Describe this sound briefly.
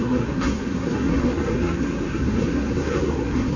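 BNSF freight train's boxcars and covered hoppers rolling past close by at a grade crossing. A steady loud rumble with clickety-clack wheel clatter over the rail joints, which does not let up.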